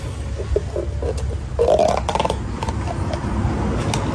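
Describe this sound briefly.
Plastic mixing cups and small paint tins being handled on a wooden table: a few sharp clicks and taps.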